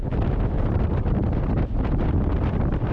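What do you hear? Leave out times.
Wind buffeting the microphone on a moving boat.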